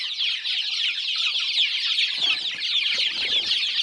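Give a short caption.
A crowd of young village-chicken chicks peeping all at once, a dense, unbroken chorus of short, high, falling peeps.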